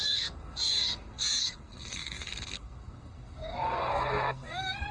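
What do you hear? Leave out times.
Recorded animal calls played back one after another through a tablet's speaker from an animal-sounds app, several different calls in turn.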